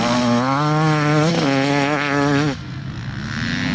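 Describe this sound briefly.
Off-road dirt bike engines revving and accelerating past, the pitch rising and falling as the riders work the throttle.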